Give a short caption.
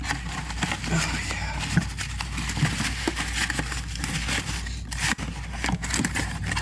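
Crumpled paper packing and a cardboard parts box being handled, crinkling and crackling with many small clicks and rustles.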